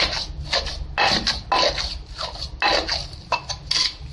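Wooden pestle pounding thick jaew bong chili and fermented-fish paste in a clay mortar, in uneven strokes about two a second, with a metal spoon scraping and turning the paste against the bowl.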